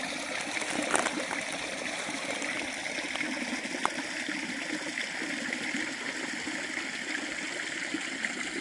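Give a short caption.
Small waterfall of water spilling from stone culvert pipes over rocks into a shallow pool: a steady trickling and splashing.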